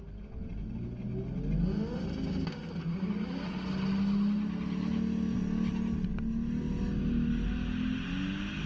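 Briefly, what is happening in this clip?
Toyota Supra's engine launching hard down the drag strip on a quarter-mile pass, its pitch climbing again and again as it pulls through the gears.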